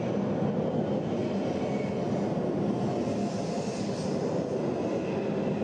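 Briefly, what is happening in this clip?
W7 series Shinkansen train pulling slowly into the station close by, its wheels and running gear giving a steady rumble.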